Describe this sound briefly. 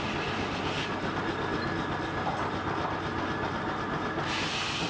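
Banting steam traction engine running, its exhaust chuffing in a steady, quick rhythm.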